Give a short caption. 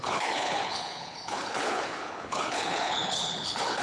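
Squash rally.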